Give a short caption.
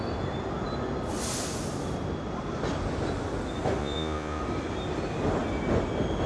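Subway train running along the track with a steady rumble.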